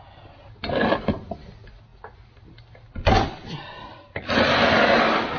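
Heavy cast-iron Record No. 6 bench vise handled on a wooden workbench: a scrape about a second in, a loud knock a little after three seconds as the vise comes down upright, then a loud scraping slide lasting just over a second.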